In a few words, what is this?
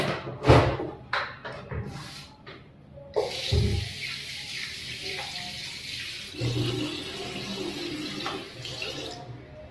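water tap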